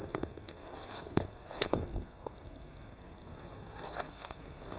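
Steady, high-pitched chorus of insects buzzing, with several brief clicks and rustles, the sharpest about one and a half seconds in.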